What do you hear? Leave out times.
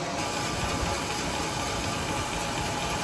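Band sawmill running, its blade cutting lengthwise through a large teak log with a steady mechanical noise.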